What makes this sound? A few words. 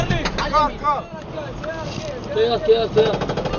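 shouting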